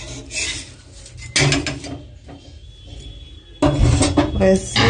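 Steel roti tongs and a roti being handled on a tawa: metal knocking and scraping on the griddle, with one sharp clank about one and a half seconds in, then a louder stretch of rubbing and scraping near the end.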